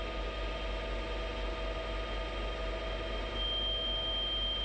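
CNC lathe turning the face of a spinning metal disc: a steady machine noise of spindle and cut. A thin, steady high tone joins about three and a half seconds in.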